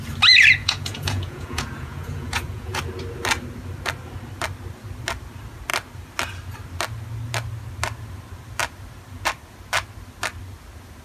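A budgerigar gives one short, wavering chirp about half a second in, then a run of sharp, even ticks about two a second.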